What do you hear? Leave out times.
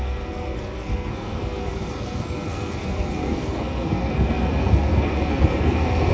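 Class 321 electric multiple unit pulling out of a station from a standstill and passing close by, its running rumble and wheel noise growing steadily louder as it gets under way.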